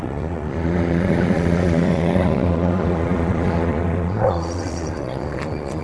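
Hot air balloon's propane burner firing overhead: a steady rushing blast that starts about half a second in and lasts about four seconds.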